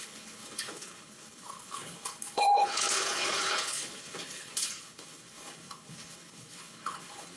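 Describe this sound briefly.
Remote-controlled treat dispenser for remote reward.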